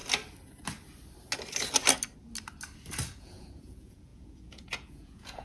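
Light mechanical clicks and taps on a Panasonic SA-PM07 mini stereo as its buttons are worked and it switches from tape to CD: several close together about one and a half seconds in, then a few more spaced out.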